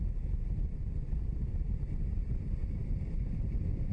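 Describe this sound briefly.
Wind buffeting the microphone of a motorcycle moving at road speed: a loud, steady low rumble, with a few faint clicks.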